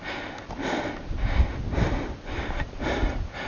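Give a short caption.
A hiker breathing hard and fast while climbing a steep mountain trail.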